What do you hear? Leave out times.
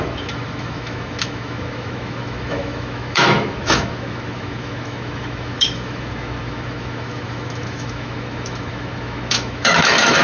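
Metal tools and parts clanking on a stainless steel sink counter: a few sharp knocks.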